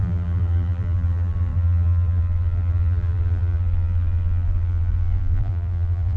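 Motorcycle being ridden at a steady pace, its engine and the rush of the ride making a deep, even drone.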